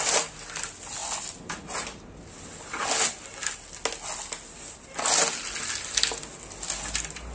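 Gravelly potting mix of soil, sand, perlite and small river pebbles being scooped and poured into a plant pot around a succulent: a string of irregular gritty pours and scrapes. A low rumble builds near the end.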